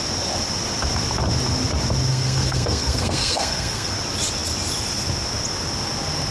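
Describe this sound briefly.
Insects in the trees keep up a steady high-pitched drone, with a faint low hum beneath.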